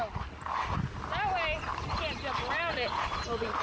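A faint, distant voice calls out a few short, high-pitched phrases over a low rumbling background, with a soft bump about a second in.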